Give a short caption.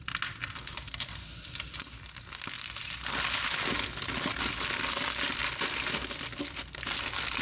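Packaging on new sponges being torn open and crinkled.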